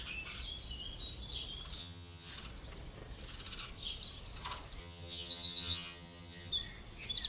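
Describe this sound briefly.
Birdsong over a faint outdoor background: scattered high chirps.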